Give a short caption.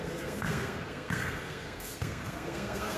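A basketball being dribbled on a hard court.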